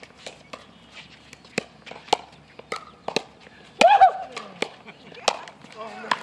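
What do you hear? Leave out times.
Pickleball rallies: paddles hitting the plastic ball in sharp, irregular hits, with players' voices in the background.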